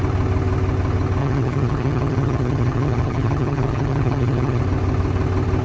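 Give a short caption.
John Deere tractor's three-cylinder diesel engine running steadily at idle while the front-end loader is raised and lowered.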